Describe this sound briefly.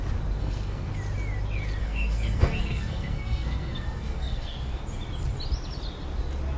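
Birds chirping, a string of short calls over a steady low rumble of outdoor background noise.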